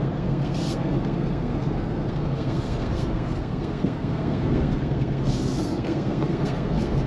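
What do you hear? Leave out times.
Driving noise of a 2023 Jeep Wrangler Rubicon, with its 2.0-litre turbocharged four-cylinder petrol engine, heard from the driver's seat. A steady engine and road hum rises and falls slowly in pitch as it drives, with a few sharp clicks.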